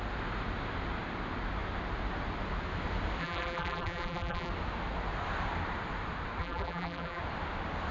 Xida Rd., East Dist., Hsinchu City - Traffic Sound
Below is the traffic underground channel, Traffic Sound